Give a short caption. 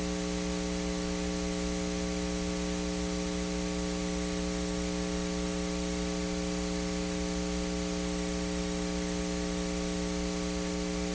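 Steady electrical mains hum in the audio feed: a constant buzzing tone with a stack of overtones over faint hiss, unchanging throughout. No voices or other sounds come through.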